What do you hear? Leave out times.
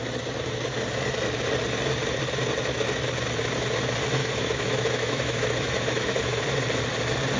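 Magic Bullet blender running, blending frozen fruit and water into a smoothie.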